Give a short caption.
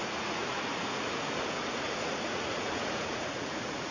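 Whitewater rushing over the boulders of Buttermilk Falls, a river cascade.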